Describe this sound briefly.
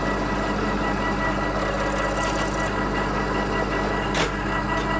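Milling machine running with a steady multi-tone hum.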